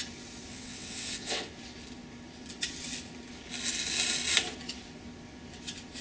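Carpet knife blade slicing through a paper-covered foam wing: faint scratchy cutting strokes, a few short ones and a longer one a little past the middle.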